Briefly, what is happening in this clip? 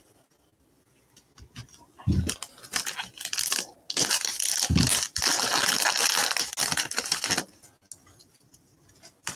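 Foil trading-card pack wrapper being torn open and crinkled by gloved hands, in four separate bouts of rustling and tearing with short silences between.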